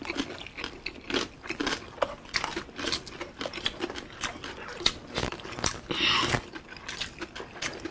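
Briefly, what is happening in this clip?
Crispy deep-fried pork belly (bagnet) being bitten and chewed, with a dense run of short, irregular crunches and wet chewing sounds.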